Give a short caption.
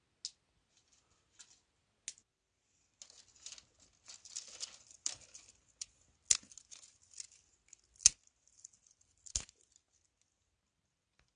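Dry twigs and brushwood snapping, crackling and rustling as they are broken and stuffed into a clay stove, with scattered sharp cracks.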